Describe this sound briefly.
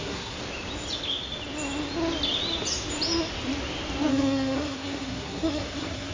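Summer forest ambience: insects buzzing close by in a wavering, on-and-off drone, with small birds chirping in short high calls throughout.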